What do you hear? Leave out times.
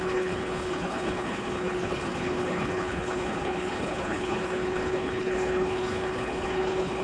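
Steady jet aircraft noise at an airport: an even rumble with a constant mid-pitched whine held at one pitch.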